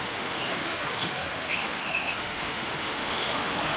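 Road traffic crossing a railway level crossing on a wet road: a steady hiss of tyres and engines from trucks and motorbikes, with a scatter of short, high squeaks between about half a second and two and a half seconds in.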